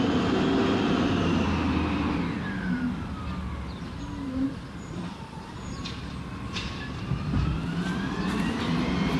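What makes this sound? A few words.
siren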